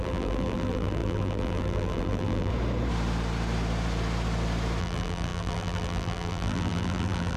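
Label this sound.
diesel engine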